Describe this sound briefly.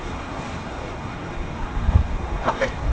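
Thumps and rustling of a large dog climbing into and moving about a car's cargo area as it is handled at the open tailgate.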